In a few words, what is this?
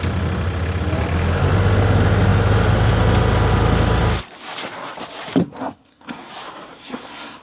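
engine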